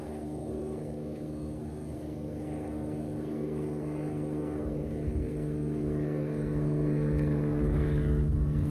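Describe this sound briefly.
Aircraft passing overhead.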